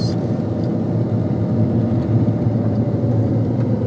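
Steady low rumble of a car driving slowly on a narrow forest road, heard from inside the cabin: engine and tyre noise. A high hiss cuts off a moment in.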